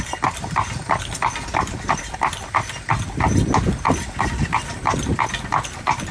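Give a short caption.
Horse-drawn buggy on a paved lane: the harnessed horse's hooves strike the road in a steady, even clip-clop rhythm, with a low rumble that swells and fades underneath.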